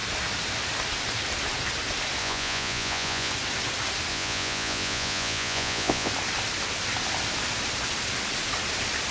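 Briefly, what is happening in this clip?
Steady rushing hiss of water falling at a partly frozen waterfall, growing slowly louder, with a few faint clicks.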